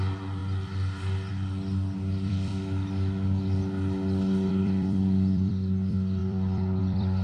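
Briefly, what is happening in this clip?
Cessna 208B Grand Caravan's single Pratt & Whitney PT6A turboprop at takeoff power: a steady low propeller drone.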